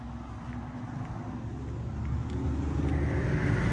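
A motor vehicle's engine running and growing steadily louder, with tyre and road noise swelling near the end as it comes closer.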